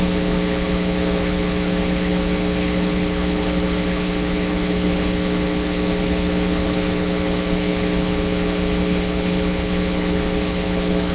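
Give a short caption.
Steady electrical mains hum and buzz, a stack of unchanging overtones over a constant hiss, with no voices coming through.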